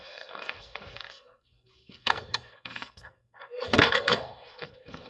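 Handling noise: rustling, then a scatter of sharp clicks and clattering knocks, loudest about three and a half seconds in, as hard objects are moved and set down.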